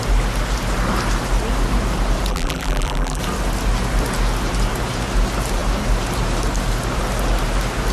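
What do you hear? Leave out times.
Steady rain falling, with sharp drop ticks here and there, over a low drone of steady held tones.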